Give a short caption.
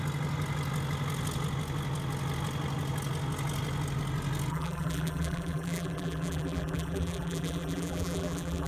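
Alsthom diesel-electric locomotive's engine running under load as it pulls a train out of the station: a steady low drone.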